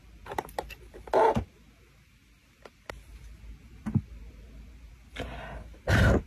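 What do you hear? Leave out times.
Scattered light taps and scrapes of small items handled on a tabletop.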